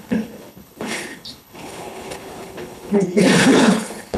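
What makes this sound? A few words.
laughter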